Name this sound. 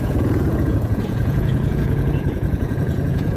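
ATV engine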